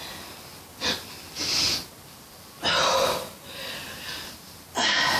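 A woman breathing hard while holding a plank: short, noisy breaths in and out, roughly one every one to two seconds, with no voice in them.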